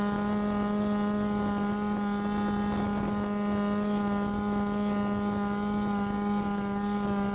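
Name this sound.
snowmobile engine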